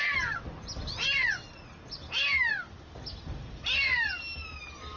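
Kitten meowing: repeated high-pitched cries, each falling in pitch, about one every second and a quarter.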